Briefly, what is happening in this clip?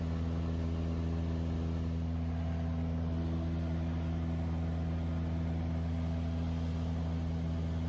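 A light aircraft's piston engine and propeller droning steadily in cruise, heard from inside the cockpit. It is a loud, unchanging hum with a deep fundamental and a stack of evenly spaced overtones.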